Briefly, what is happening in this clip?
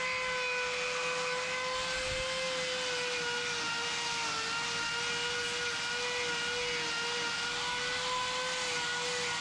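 Angle grinder fitted with a hoof-trimming disc running steadily as it grinds down a cow's overgrown claw to shorten and balance it. It gives a high, even whine that wavers slightly in pitch as the disc meets the horn.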